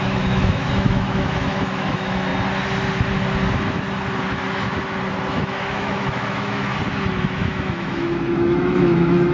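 Tractor engine running steadily while it works a silage field. About eight seconds in, a louder, steadier drone takes over: a Claas Jaguar 860 self-propelled forage harvester chopping grass and blowing it into a trailer.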